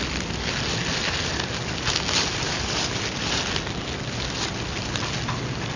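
Thin disposable plastic gloves crinkling and rustling softly as hands press and roll mashed potato around a blanched shrimp, with a few brief soft squishes.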